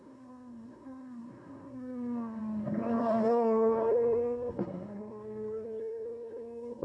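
A Renault Clio rally car's engine at high revs comes up at speed, growing louder, passes close about three and a half seconds in and pulls away. Twice, at about four and a half and six and a half seconds in, a sharp crack comes with an upshift, and the engine pitch drops each time.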